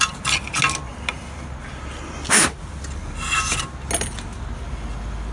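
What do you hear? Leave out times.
Handling noise of an electric scooter's rear motor cable being worked through a drilled hole in the deck.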